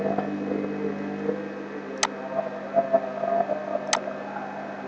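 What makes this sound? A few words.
computer mouse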